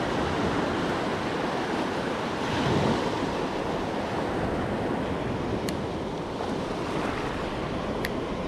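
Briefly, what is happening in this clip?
Shallow ocean surf washing and breaking, a steady rushing wash of foamy water.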